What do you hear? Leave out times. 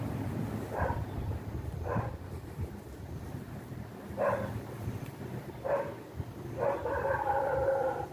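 Steady low background rumble.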